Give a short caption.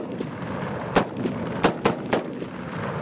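Semi-automatic gunfire from an AR-15 pistol with a roughly 7-inch barrel, firing steel-cased Russian 5.56/.223 rounds. Loud single shots come in quick, irregular strings.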